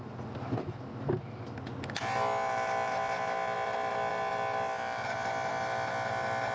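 Scarlett SC-167 corded electric hair clipper starting up about one and a half seconds in after a couple of light knocks, then buzzing steadily as its blades trim moustache hair.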